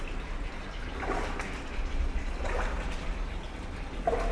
Nivelles, Belgium - Walking in the sewers
Walking in the Nivelles sewers. Its very very dirty and theres rats everywhere. Im worried about this, it could be dangerous. Thats why Im walking slowly.